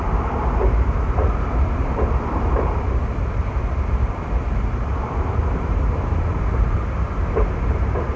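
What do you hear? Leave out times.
Freight train rolling past: a steady low rumble with scattered clicks and rattles from the wheels and cars.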